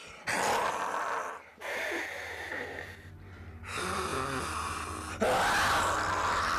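A woman snarling in long, raspy breaths, about four in a row, with a low steady hum underneath from about two seconds in.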